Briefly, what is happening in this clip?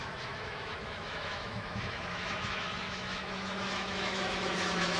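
Small gas turbine engine of a Super Scorpion RC jet.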